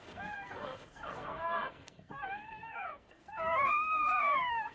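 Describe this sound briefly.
Young red fox cubs whimpering and squealing: a string of short, high cries that rise and fall in pitch.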